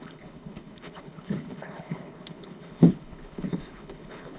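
A few sudden knocks and splashes at the side of a plastic kayak as a large black drum is drawn up alongside by hand. The loudest comes about three seconds in.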